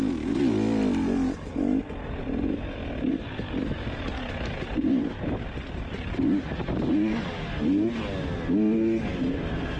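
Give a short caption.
GasGas EX 300's two-stroke single-cylinder engine revved in repeated short throttle bursts, its pitch dropping after each.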